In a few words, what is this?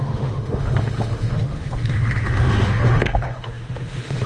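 scuba bubbles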